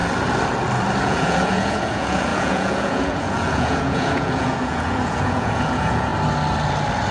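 Several demolition derby cars' engines running and revving at once, a loud continuous mix of engine noise.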